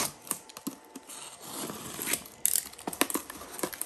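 A box cutter slicing the packing tape on a small cardboard box, with cardboard scraping and rustling as the box is handled. A quick run of light clicks and taps comes near the end.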